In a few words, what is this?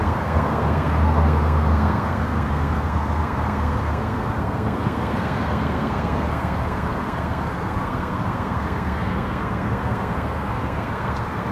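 traffic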